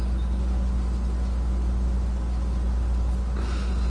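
Steady low background hum of a small room, with a faint soft rustle about three and a half seconds in.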